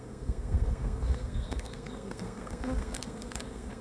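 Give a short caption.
Honeybees buzzing around an open hive: a steady hum of many bees in flight.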